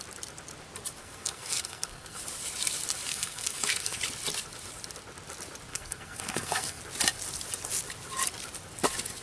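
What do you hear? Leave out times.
Wooden poles and sticks being handled and set in place: irregular rustling and scraping of bark and forest-floor debris, with scattered light wooden knocks and crackles.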